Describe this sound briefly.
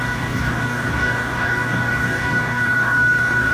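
Chevalier FCL-1840 CNC lathe running a program. Over a steady machine hum.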